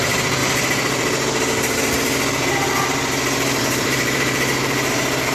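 Steady mechanical hum of a running motor, a constant low drone with a faint high whine over it.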